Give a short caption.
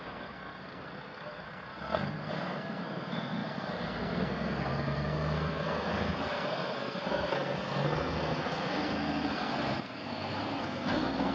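Caterpillar C15 inline-six turbo diesel engine of a 2003 Kenworth W900 semi truck running, its pitch shifting up and down in steps.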